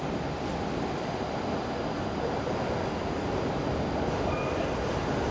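A tram rolling along its rails: a steady running noise that grows a little louder.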